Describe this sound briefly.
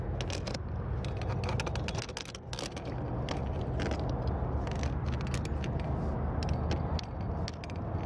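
Metal climbing gear clinking and jangling, with carabiners, cams and nuts racked on a harness knocking together as the climber moves and clips gear, in many short sharp clicks over a steady low rumble.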